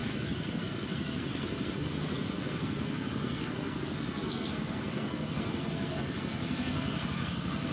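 Steady outdoor background noise, a low rumble, with a couple of faint high clicks about four seconds in.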